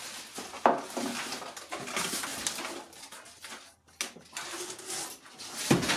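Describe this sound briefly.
Plastic wrap crinkling and a cardboard box rustling as a welder and its accessories are unpacked.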